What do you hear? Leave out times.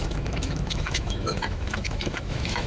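Close-up eating sounds: wet smacking and chewing of mouthfuls, and fingers squelching rice into curry gravy, with many small sharp clicks.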